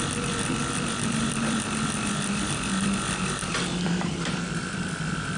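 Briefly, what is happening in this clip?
Permanent-makeup pen machine with a single-needle module running, a faint steady electric buzz as the needle strokes in and out dotting pigment.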